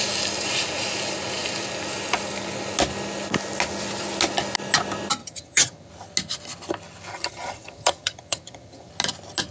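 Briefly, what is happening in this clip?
Beaten egg and spinach sizzling in a square tamagoyaki pan, with chopsticks clicking against the pan and a steady low hum underneath.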